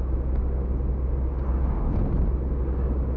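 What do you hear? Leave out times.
Steady low rumble of a car driving, heard from inside the cabin: engine and road noise.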